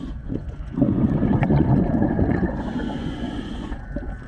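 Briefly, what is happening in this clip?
Scuba diver breathing through a regulator underwater.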